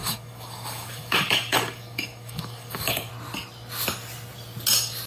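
Metal spoon clinking and scraping against a ceramic plate while scooping ground powder into a jar through a funnel: about six light clinks over a steady low hum. The sound cuts off suddenly near the end.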